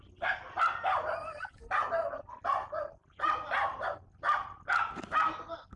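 A dog barking over and over, in short loud barks about two a second.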